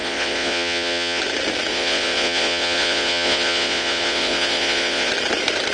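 Small Tomy Aero Spider electric motor driving a Lego Technic worm gear: a steady, fast buzzing rattle of plastic gearing that cuts off suddenly near the end.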